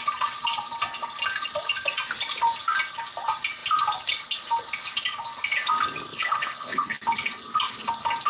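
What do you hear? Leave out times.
Tabletop ceramic cascade fountain: water trickling from glazed jug to jug into the bottom basin, a steady patter of small, irregular drips and splashes.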